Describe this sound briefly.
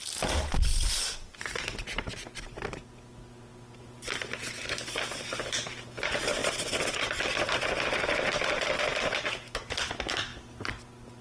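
Kitchen handling sounds: irregular knocks, clicks and taps of utensils and containers.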